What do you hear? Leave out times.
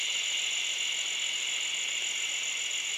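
Steady, high-pitched chorus of insects such as crickets, unbroken throughout.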